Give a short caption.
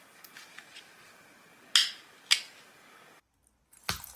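Stone flake being pressure-notched with a hand-held notching tool: irregular sharp clicks and snaps as small flakes pop off the edge to form the teeth of a denticulate.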